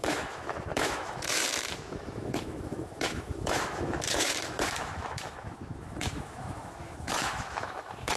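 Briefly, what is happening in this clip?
Roman candles firing shot after shot: a string of sharp pops, irregularly spaced.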